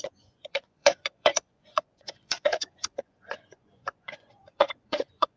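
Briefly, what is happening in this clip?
Irregular clicks and knocks of a wooden spatula scraping and tapping inside a stainless steel blender jug, and the jug knocking on the pan, as thick blended chili paste is emptied out.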